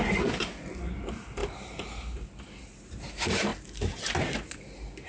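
Hands handling fan wires and plug connectors: light rustling and small clicks, with a louder rustle about three and a half seconds in. Near the end a computer-style DC cooling fan starts up and runs with a steady low hum.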